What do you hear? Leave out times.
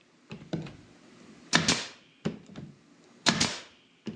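Brad nailer firing brads into the picture-frame trim that locks the stained-glass panels into a wooden door.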